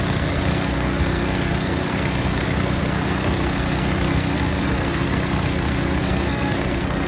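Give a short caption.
An engine running steadily at one constant speed, a drone with no change in pitch or level.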